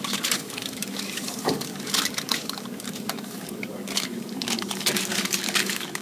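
Parchment paper crinkling and crackling as it is pulled out of a microwave with the crisped potato slices on it, in a run of irregular crackles that stops about a second before the end.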